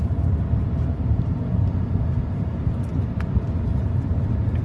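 Steady low rumble inside a car's cabin, with a few faint clicks.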